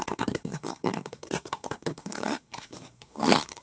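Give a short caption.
Fingers scratching, rubbing and tapping over the faceted resin drills of a finished diamond painting. It makes a dense, irregular patter of small clicks and scrapes with brief pauses.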